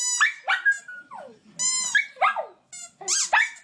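Dog 'yodeling': a quick run of short, high-pitched howling yelps, several of them sliding sharply down in pitch and breaking off between calls.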